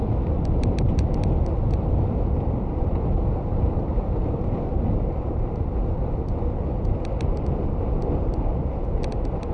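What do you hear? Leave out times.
Riding noise from a Giant Iguana mountain bike on a paved road: wind rushing over the microphone and tyre noise, with frequent short clicks and rattles from the bike.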